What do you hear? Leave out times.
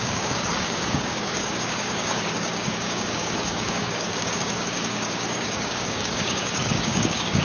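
Steady, high-pitched chorus of singing insects that never breaks, with a few soft low rumbles now and then underneath.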